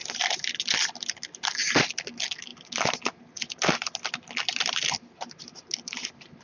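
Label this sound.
foil wrapper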